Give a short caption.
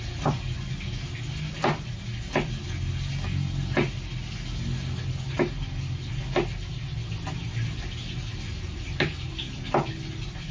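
Large kitchen knife chopping young bamboo shoots on a plastic cutting board: about a dozen sharp, irregularly spaced knocks of the blade hitting the board.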